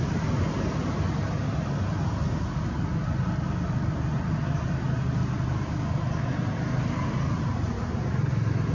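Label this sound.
traffic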